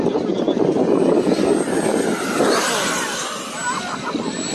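Electric ducted-fan RC jet (70mm EDF) flying past, a rushing whine that swells to a peak around the middle and drops in pitch as it goes by, fading near the end.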